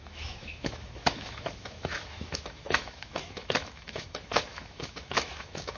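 Heavy battle ropes slapping on grass, with feet stepping quickly in place: a run of irregular sharp slaps and thuds, about two or three a second, some much louder than others.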